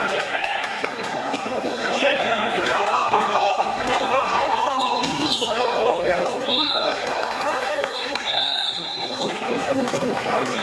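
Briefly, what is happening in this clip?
A handball bouncing and being handled on a sports-hall floor, with brief high shoe squeaks and players' and spectators' shouts and voices echoing in the hall.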